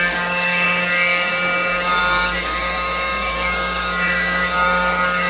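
Handheld heat gun running steadily: a steady motor hum with several high, whining tones over a rush of blown air.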